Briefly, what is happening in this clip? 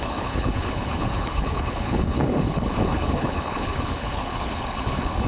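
Radio-controlled car's motor heard from a camera mounted on the car, running at speed with a steady high tone that drifts slightly up and down with throttle, over the rumble of its tyres on gravel.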